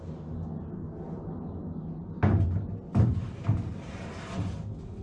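A bare 22-inch chrome Cadillac Escalade wheel set down into a pickup's steel bed: three heavy metal clunks about two and a half, three and three and a half seconds in, over a steady low hum.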